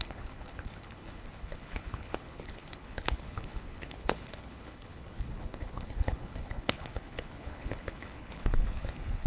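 Crackling wood fire: irregular sharp pops and snaps over a soft low rumble, with a louder low thump about eight and a half seconds in.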